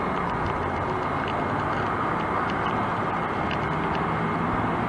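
Steady street traffic noise, cars driving past, with a faint low engine hum under an even rush.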